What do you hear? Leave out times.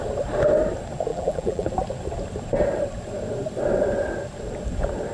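Muffled water sloshing and gurgling with scattered light knocks, picked up underwater through a GoPro's waterproof housing.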